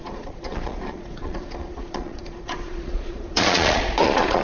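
Scattered light knocks and clicks of workshop parts being handled, over a faint steady hum; about three and a half seconds in, a louder scraping, rattling handling noise lasts about a second.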